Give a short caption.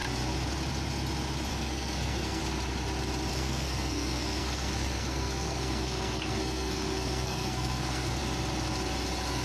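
Hitachi crawler excavator's diesel engine running steadily, an even drone with no big change in speed.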